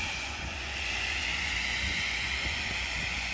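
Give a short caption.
Tree-trimming machine with a long boom-mounted saw running: a steady mechanical din with a high whine that slowly rises and falls several times, and a few faint clicks.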